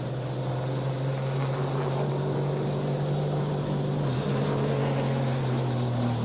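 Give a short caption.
Late model stock car's V8 engine running hard on the track, its pitch dipping and rising again and again.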